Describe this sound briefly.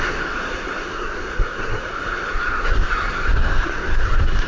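Whitewater rapids rushing and churning around a kayak, heard from a helmet-mounted camera, with water splashing onto it and irregular low thumps throughout.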